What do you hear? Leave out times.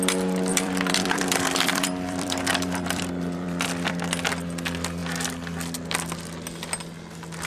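Steel anchor chain clinking and rattling as it is fed by hand, a few links at a time, down into a boat's anchor locker, with rapid irregular metallic clinks. A steady low droning hum runs underneath.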